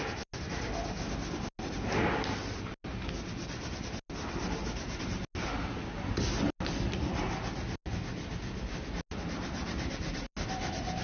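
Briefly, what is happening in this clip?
Coloured pencil shading on paper: a steady scratchy rubbing of the lead back and forth across the card.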